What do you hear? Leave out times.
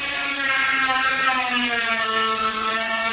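Oscillating multi-tool running and cutting into the edge of a wooden drawer box.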